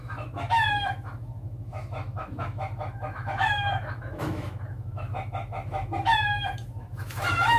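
Chickens calling in the background, with a string of short rising-and-falling calls repeating every few seconds over a steady low hum.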